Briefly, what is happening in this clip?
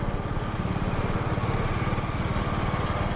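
A vehicle's engine running steadily on the move, with road noise.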